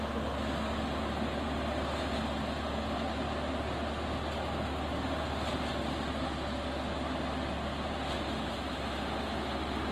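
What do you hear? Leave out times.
Tractor-driven paddy thresher running steadily while threshing rice, its drum and blower making a loud, even mechanical drone together with the tractor's engine.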